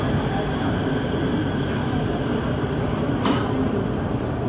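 Steady running noise inside a Japanese-built Bangkok MRT Purple Line train car, a mix of rumble and hiss. A single sharp click comes about two-thirds of the way through, and a short high beep starts just before the end.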